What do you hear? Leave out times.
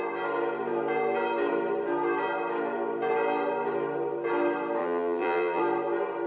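Four 1949 Weule hard-cast-iron church bells, tuned d', f', g' and b', ringing together, their strokes overlapping in a continuous peal. The bells' strike tones are badly out of line with one another, a sign of their worn-out state.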